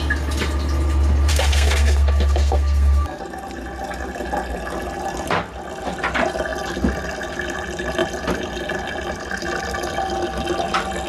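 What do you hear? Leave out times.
Freshly pressed red wine running from the spout of a basket press through a plastic funnel into a glass bottle: a steady trickling pour with a few small clicks.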